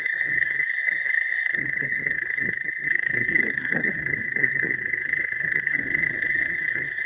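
A chorus of toads trilling, one steady high-pitched trill that runs on without a break. Irregular low rustling close by joins in from about one and a half seconds in.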